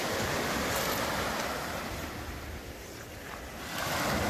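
Waves breaking and washing up a beach, surging twice, with some wind rumble on the microphone.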